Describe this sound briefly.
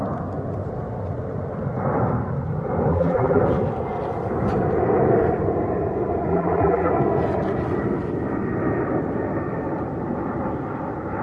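Airbus A320-family airliner on final approach with its gear down.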